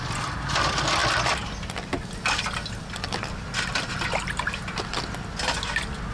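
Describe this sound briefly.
Hands washing balut duck eggs in a steel bowl of water: water splashing and sloshing in irregular bursts as the eggs are rubbed, with light knocks of egg against egg and bowl.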